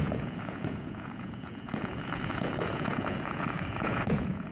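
Aerial fireworks bursting: a run of bangs and crackles at irregular intervals, loudest just after the start and again about four seconds in.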